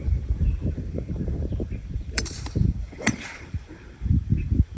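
Wind buffeting the microphone, a low uneven rumble, with two sharp clicks about a second apart near the middle.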